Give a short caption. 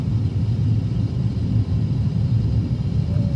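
Steady low rumble of cabin noise aboard an Airbus A350-900 in flight, heard at a window seat over the wing: the Rolls-Royce Trent XWB engines and the airflow past the fuselage.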